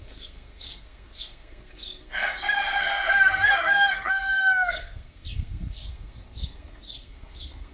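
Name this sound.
rooster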